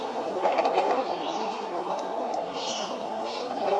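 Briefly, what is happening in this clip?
Steady rumble of road traffic crossing the concrete road bridge overhead.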